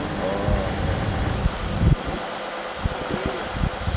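Brief voices calling outdoors over a low, uneven rumble, with wind gusting on the microphone.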